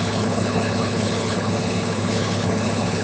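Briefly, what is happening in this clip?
Roland UV flatbed printer running while it prints onto metal pin blanks: a steady mechanical hum with several constant tones from its fans and carriage drive.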